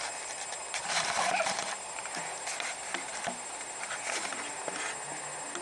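Model train running on its track, giving irregular light clicks and clacks with a denser clatter about one to two seconds in.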